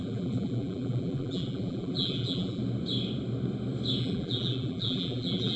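A bird chirping: a string of short, falling chirps at irregular intervals, over a steady low hum.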